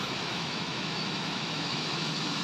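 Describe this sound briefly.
Freight train of open-top high-sided wagons rolling steadily past at speed, a continuous rumble and clatter of wheels on rail.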